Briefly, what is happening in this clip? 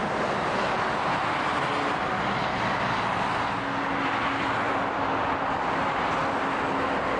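Steady traffic noise of lorries and cars passing on a dual carriageway: continuous tyre noise with the low drone of the lorries' diesel engines running under it.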